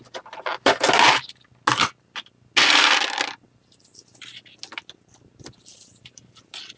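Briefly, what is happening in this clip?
Round plastic tub of wooden beads being opened and handled.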